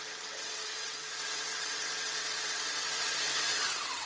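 Electric stand mixer running steadily at speed, whisking cream and condensed milk, its motor whine holding one pitch over a low hum. At the very end it is switched off and the whine begins to fall as the motor winds down.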